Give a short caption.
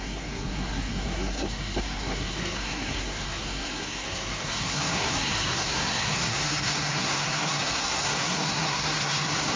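A 2005 Hummer H2's 6.0-litre LQ4 V8 running at idle.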